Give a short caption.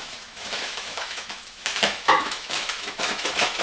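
Bubble wrap being cut with a knife and pulled off a set of exhaust headers: irregular crinkling and crackling of the plastic throughout.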